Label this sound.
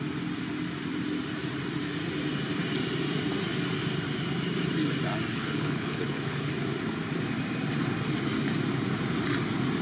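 traffic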